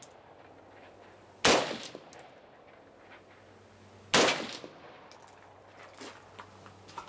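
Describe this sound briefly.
CZ vz. 58 rifle firing 7.62×39 rounds as slow, aimed single shots.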